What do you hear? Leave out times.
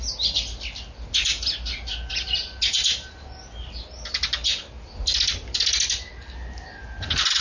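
Many short, rapid chirps from small songbirds, sparrows and tits, feeding at seed feeders, with several loud bursts of wing flapping as birds fly in and out.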